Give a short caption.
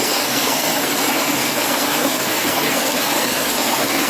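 Shallow stream running and trickling over rocks, a steady rush of water.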